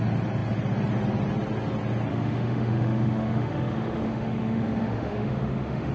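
A steady low mechanical hum from a running motor, whose pitch shifts slightly a couple of times.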